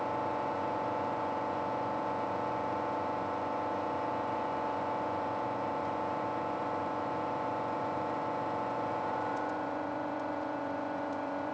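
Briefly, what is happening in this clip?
Hydraulic compression-testing press running with a steady multi-tone whine while it loads a rammed-earth test cube.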